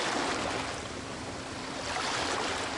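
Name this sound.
waves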